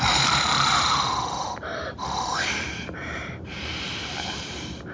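Breath blown hard through a metal straw into slime, inflating a small slime bubble. There are three long hissing blows with short breaks between, the first the loudest.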